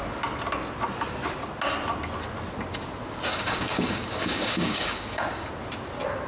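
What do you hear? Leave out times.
Scattered clicks and knocks from a ratchet and cup-type cap wrench straining against an overtightened oil filter housing cap that will not turn.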